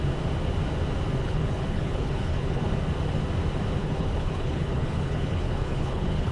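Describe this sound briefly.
Steady cockpit noise of an Airbus A320 taxiing with its engines at idle: a constant low rumble with a faint steady whine above it, unchanging throughout.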